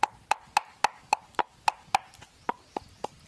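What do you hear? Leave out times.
Pestle pounding red chilies and garlic in a mortar.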